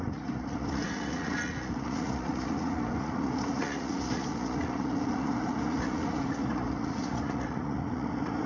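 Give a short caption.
Diesel engines and hydraulics of two demolition excavators, a Hitachi 250 and a JCB, running steadily with a constant low hum. Their attachments crunch and crack broken concrete and debris, with louder bouts of crackling several times.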